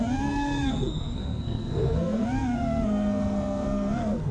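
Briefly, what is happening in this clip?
FPV freestyle quadcopter's brushless motors (T-Motor LF40 2305 2450kv on HQProp Ethix S3 props) whining, the pitch rising and falling quickly as the throttle is worked through flips and dives.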